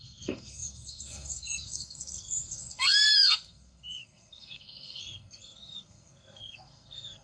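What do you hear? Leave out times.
Great kiskadees calling.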